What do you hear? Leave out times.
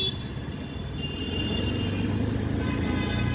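Auto-rickshaw's small engine running steadily while crawling through city traffic.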